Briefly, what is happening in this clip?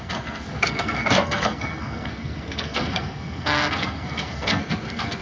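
Several hydraulic crawler excavators digging earth.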